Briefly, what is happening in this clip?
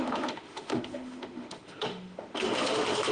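Domestic sewing machine free-motion stitching through a cardboard postcard with the feed dogs lowered, the needle running in a rapid, even rhythm of strokes.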